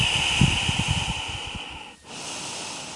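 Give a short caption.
A woman's slow, audible breathing.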